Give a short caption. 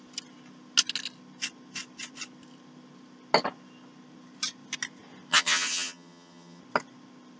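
Light clicks and knocks of objects being handled on a spray-art work table, scattered irregularly.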